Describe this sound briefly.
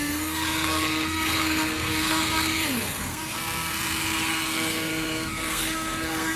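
Small battery-powered motor and gears of a Knot Out spinning dog-grooming brush, whining steadily as its spinners work through the fur.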